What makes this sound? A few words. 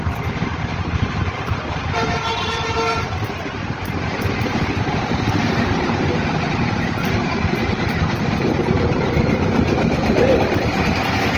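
road traffic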